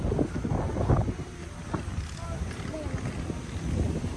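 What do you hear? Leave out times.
Strong wind buffeting the phone's microphone, a gusting low rumble that rises and falls irregularly.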